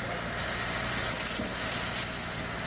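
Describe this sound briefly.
Farm tractor engine running.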